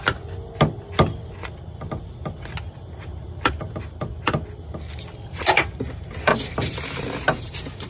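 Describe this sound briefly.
Scattered sharp clicks and plastic knocks from hose-clamp pliers, rubber hoses and a plastic coolant reservoir being handled and fitted in a car's engine bay. A faint steady high tone sits behind them.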